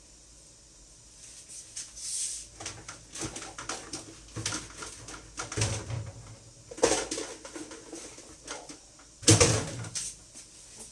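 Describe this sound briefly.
Scattered clinks and knocks of kitchenware, dishes, a metal pot lid and utensils being handled on a counter.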